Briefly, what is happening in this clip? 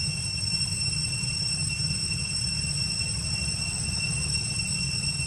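A steady high-pitched whine that holds one pitch with overtones and does not change, over a low rumble.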